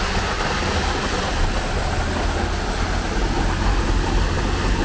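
Concrete mixer truck's diesel engine running steadily, a low rumble under a broad rushing noise, while it discharges concrete into a bored pile.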